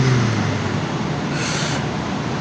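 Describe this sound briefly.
A short, loud puff of breath hissing on the phone's microphone.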